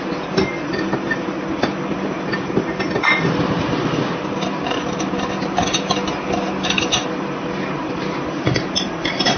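Ceramic pot lids and a stainless steel bowl being set into a dishwasher's wire rack: scattered light clinks and knocks, the sharpest about three seconds in, over a faint steady hum.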